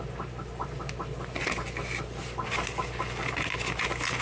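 A hand reaching into a clear plastic deli cup lined with paper towel to pick up a hatchling painted turtle: crinkling paper and sharp clicks of the handled plastic. The clicks are sparse at first and thicken into a quick cluster, the loudest part, about three and a half seconds in.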